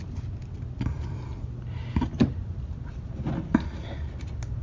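Photocards being handled: light clicks, taps and soft rustles as cards in plastic sleeves are flipped through and one is set down on a table, over a low steady hum.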